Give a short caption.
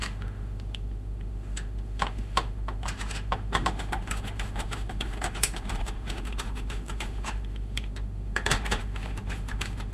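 Screwdriver turning the spring-loaded mounting screws of a CPU cooler, making rapid clicking in bursts with short pauses between them.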